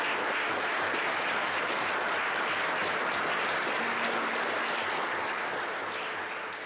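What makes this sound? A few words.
applause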